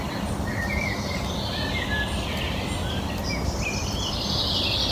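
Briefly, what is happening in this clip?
Dawn chorus of several songbirds singing at once: overlapping chirps and trills, faint, over a low steady background hiss.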